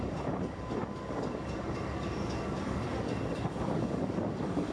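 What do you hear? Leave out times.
Double-stack intermodal freight train rolling past close by, right after its lead diesel locomotives: a steady rumble and clatter of steel wheels on the rails under the container well cars.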